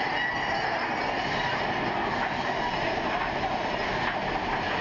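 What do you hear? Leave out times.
Mine-train roller coaster cars running along their track with a steady rattling clatter.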